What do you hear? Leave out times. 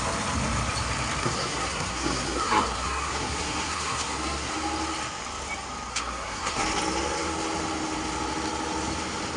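Radio-controlled model Liebherr L574 wheel loader with a hydraulic conversion at work.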